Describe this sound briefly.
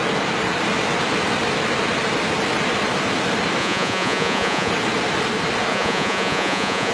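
Steady rushing of flowing water over rocks, an even noise that does not change.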